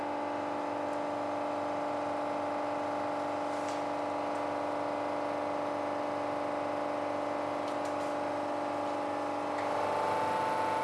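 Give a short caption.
Hydraulic compression-testing press running with a steady multi-tone whine while it loads a rammed-earth test cube.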